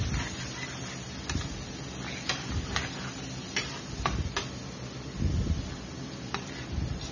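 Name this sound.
frying pan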